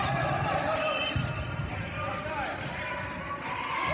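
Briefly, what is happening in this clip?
Volleyball rally in a large gymnasium: players' shouted calls with sharp slaps of the ball being struck and hitting the hardwood floor, echoing in the hall.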